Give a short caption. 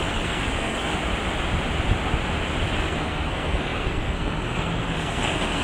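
Ocean surf breaking and washing in: a steady rush of water noise that rises and falls gently with the waves.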